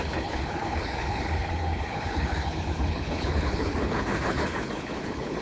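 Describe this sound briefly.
A CSX mixed freight train approaches, its rumble growing steadily louder.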